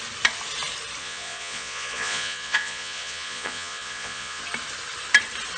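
Chicken pieces sizzling in hot oil in an aluminium pressure cooker as they are stirred and turned with a wooden spoon. A steady sizzle, with a few sharp clicks; the loudest comes about four and a half seconds in.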